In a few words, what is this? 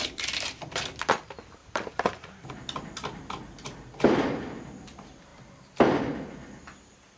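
wood knocking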